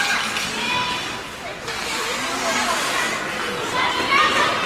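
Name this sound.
children shouting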